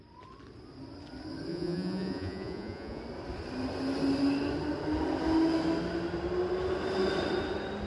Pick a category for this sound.
Soundscapes > Urban